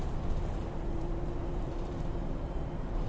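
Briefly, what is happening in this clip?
A Volvo B8RLE single-deck bus on the move, heard from inside the saloon: a steady engine drone with road rumble.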